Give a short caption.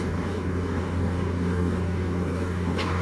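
Steady low machine hum in a woodworking shop.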